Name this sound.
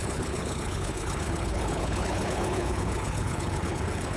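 car engine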